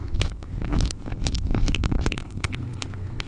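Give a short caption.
Close-miked kisses: a rapid, irregular string of lip smacks and pops pressed right against a handheld recorder's microphones.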